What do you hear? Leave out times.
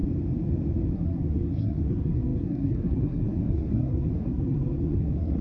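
Steady cabin roar inside a Boeing 737 airliner in flight: engine and airflow noise, heavy in the low end.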